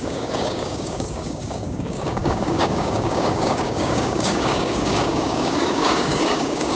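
Snowboard sliding and carving on groomed snow: a steady rumbling scrape of the base and edges on the snow, with brief sharper scrapes as the edge bites in the turns.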